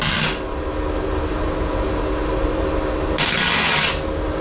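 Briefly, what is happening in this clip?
A power tool or welder working metal on a truck frame in short bursts of noise over a steady machine hum.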